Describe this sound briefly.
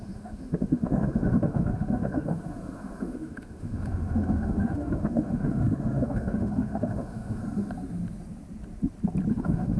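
Underwater, a scuba diver breathing through a regulator.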